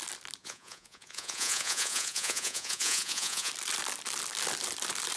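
Clear plastic sleeve of small bagged packets of round diamond-painting drills crinkling and crackling as it is handled, faint at first and continuous from about one and a half seconds in.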